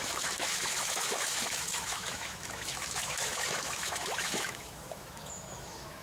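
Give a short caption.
Lion cubs splashing as they run and wade through shallow flood water, in repeated bursts.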